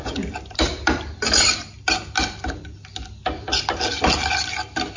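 Metal spoon stirring and scraping against the inside of a stainless steel saucepan of coconut milk and curry paste: an irregular run of clinks and short scrapes, a few sharper knocks among them.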